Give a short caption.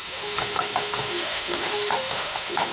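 Pork strips and sliced onion sizzling in a nonstick frying pan as they are stir-fried, with sharp clicks and scrapes of a wooden and a silicone spatula against the pan.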